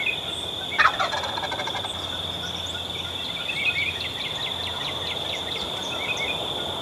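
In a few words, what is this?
turkey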